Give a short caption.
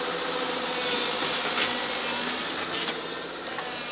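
Hitachi crawler excavator working close by.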